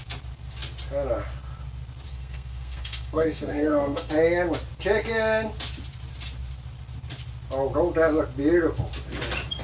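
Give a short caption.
Brief stretches of indistinct talk, with scattered sharp clicks and knocks of kitchen clatter over a steady low hum.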